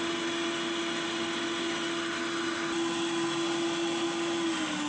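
Electric stand mixer running its wire whisk at high speed through Dream Whip and milk being whipped into topping: a loud, steady motor whine with whisking noise. Near the end the motor's pitch starts to drop as the mixer winds down.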